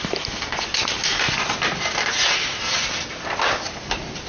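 Thin catalog pages being turned by hand: faint paper rustling with a few short page flicks, one near the start, one about a second in and one near the end.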